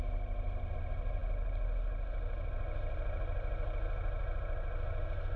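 Motorcycle engine running steadily at road speed, with wind noise rumbling on the microphone.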